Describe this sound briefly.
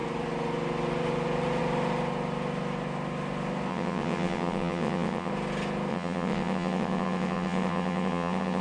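V8 engine of a NASCAR stock car heard from inside the cockpit, running steadily under load in fourth gear at about 3,000 rpm. Its pitch creeps slowly upward.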